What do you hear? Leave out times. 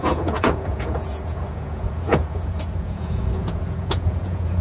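Several sharp clicks and knocks as a truck windshield wiper arm is worked against its pivot linkage by hand, over a steady low rumble.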